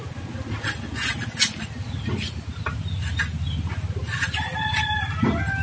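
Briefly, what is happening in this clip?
Repeated soft scrapes and clicks of ginger being peeled against a boti's iron blade, over a steady low hum.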